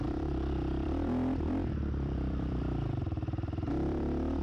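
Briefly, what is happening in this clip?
KTM dirt bike engine running continuously while riding a trail, its pitch rising and falling with the throttle.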